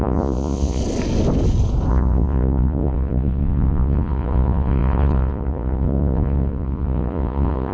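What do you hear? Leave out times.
Wind buffeting the microphone and a steady rumble of mountain bike tyres rolling fast over a wet gravel trail.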